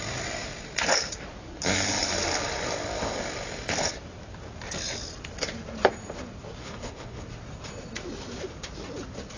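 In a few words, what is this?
mini drill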